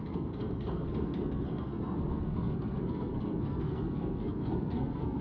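Sandbanks chain ferry Bramble Bush Bay close by: a steady, heavy low rumble of its engines and chain drive, with faint ticks over it.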